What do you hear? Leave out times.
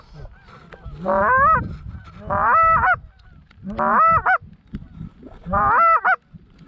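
Canada goose honking.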